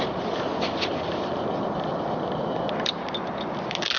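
Handling of a nylon Cordura belt pouch: light rustling and faint clicks over a steady background hiss, with one sharper click about three seconds in.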